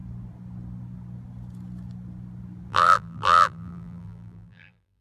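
Common raven calling twice, two short calls about half a second apart, over a steady low hum that cuts out near the end.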